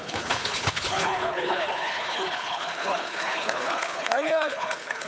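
Sabre fencing exchange: a quick run of sharp stamps and blade hits about half a second in, followed by loud shouting as the touch lands.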